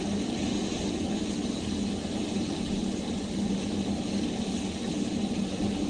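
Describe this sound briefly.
A steady low mechanical hum of a machine running.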